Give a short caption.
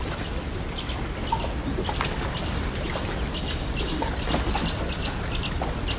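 Water lapping and trickling, with small birds chirping in short, repeated calls throughout.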